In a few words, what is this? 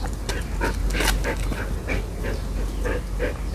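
dog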